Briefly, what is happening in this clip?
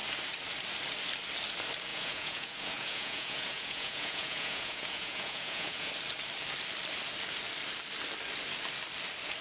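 Pork belly, pork neck and marinated meat sizzling steadily on a flat griddle.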